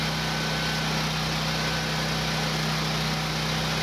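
Ridgid RD6800 portable generator's Yamaha 360 single-cylinder engine running steadily at a constant speed on its first start-up, a even low hum under a broad hiss.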